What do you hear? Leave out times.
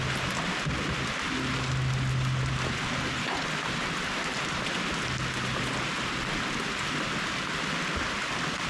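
Steady rain falling, a soft even hiss with scattered drop ticks.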